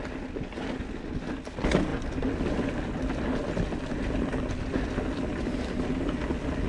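Mountain bike rolling fast down a dirt trail: a steady rumble of tyres and wind with scattered rattling clicks, and a heavier thump about one and a half seconds in.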